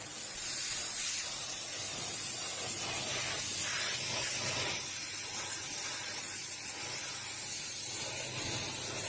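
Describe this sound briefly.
Steam hissing steadily from the hand nozzle of a Scarpavapor shoe-steaming machine as it is played over and into a shoe.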